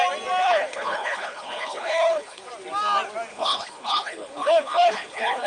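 Several people talking at once: indistinct chatter with overlapping voices.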